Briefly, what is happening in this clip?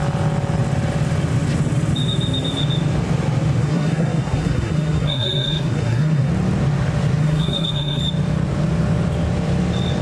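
Low, steady rumble of motorcycle engines and road traffic at a railway level crossing.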